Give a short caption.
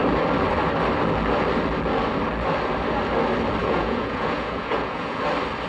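Passenger train running, a steady rumble and hiss of the carriages' wheels on the rails.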